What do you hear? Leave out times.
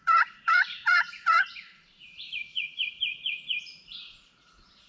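Small birds chirp throughout.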